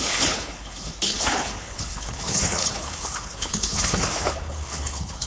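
Dry, crumbly yellow coating sprinkled from a wooden bowl and spread by hand over a metal baking tray, making soft, irregular pattering and rustling strokes.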